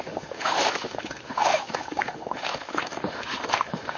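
Muddy water sloshing and splashing in a plastic basin as a hand scrubs a toy vehicle under the surface, in repeated swishing strokes about once a second.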